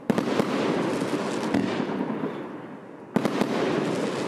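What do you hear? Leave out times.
A 126-shot fireworks cake firing: dense, rapid volleys of shots launching from its tubes and bursting overhead.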